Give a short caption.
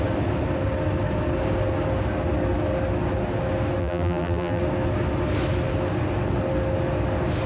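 Sky Tower ride's hoist machinery running: electric drive motor and traction sheave with its steel hoist ropes, a steady mechanical drone with a few held hum tones.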